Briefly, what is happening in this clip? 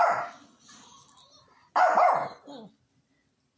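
Shih Tzu barking at a treat ball stuck in a basket.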